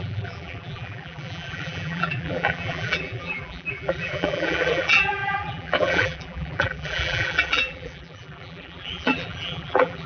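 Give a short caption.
Hands-on food preparation with a stainless steel bowl and a wooden chopping board: scattered sharp knocks, taps and clinks as the mixture is worked in the bowl and chopped nuts are handled on the board.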